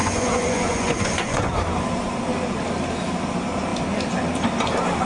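JR West 201 series armature-chopper-controlled electric train running between stations, heard from inside the car: a steady rumble of wheels and running gear with a few light clicks.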